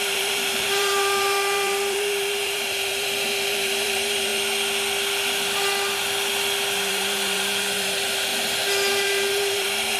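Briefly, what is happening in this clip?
CNC router spindle running at a steady whine while its bit routes curving grooves into a wooden panel, with the hiss of the cut and small shifts in pitch as the bit moves along the pattern.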